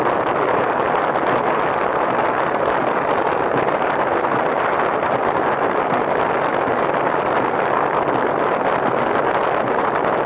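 Motorboat engine running steadily at constant speed, heard from aboard with a dense, even rush of noise.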